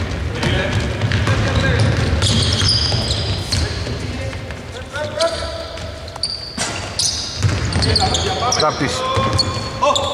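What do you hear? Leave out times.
Live basketball play on a hardwood court in a large, mostly empty hall.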